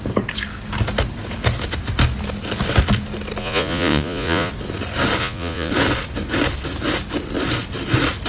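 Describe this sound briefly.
Ice coated in matcha powder being bitten and chewed close to a clip-on microphone: a continuous run of sharp crunches and crackles.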